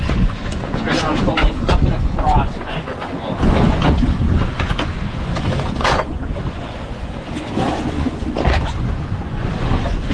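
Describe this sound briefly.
Wind buffeting the microphone over water, with repeated sharp knocks and thuds on a fiberglass boat's deck and transom. Indistinct voices come and go.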